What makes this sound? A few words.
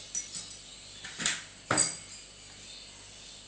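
rooster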